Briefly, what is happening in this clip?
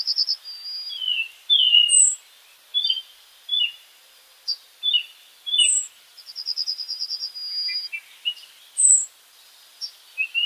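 Birds chirping and singing: many short high chirps and quick rising notes.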